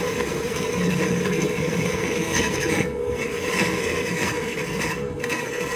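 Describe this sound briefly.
Wood lathe running while a turning tool scrapes and cuts into a spinning wood-and-resin blank, a continuous rasping noise over the lathe's steady hum, broken by a few short pauses.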